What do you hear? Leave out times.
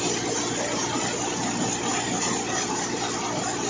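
Tractor-driven threshing machine running while fed with crop, its belt-driven drum and blower making a steady, dense whir over the hum of the tractor engine that powers it.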